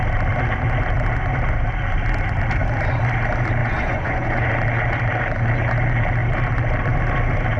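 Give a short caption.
Small go-kart engine running steadily close by, with no clear revving up or down.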